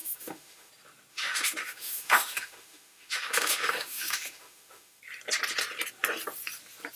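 Pages of a hardcover picture book being opened and turned by hand: three short spells of paper rustling and sliding, with a sharp tap about two seconds in.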